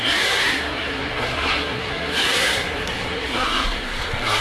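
A man breathing audibly through a stretching exercise, about three breaths some two seconds apart.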